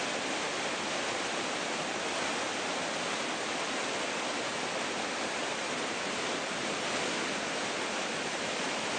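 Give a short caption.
River water pouring over a waterfall.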